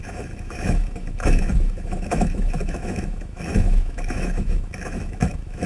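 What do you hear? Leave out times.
Water rushing and slapping against a Sunfish sailboat's hull under sail, with irregular knocks and splashes and a low rumble, picked up close by a camera mounted on the boat.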